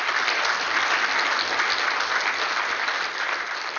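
Audience applauding, loud and steady, easing off slightly near the end.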